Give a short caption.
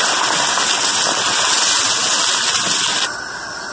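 Hot water sizzling and bubbling in a hot frying pan of stir-fried vegetables, a steady crackling hiss.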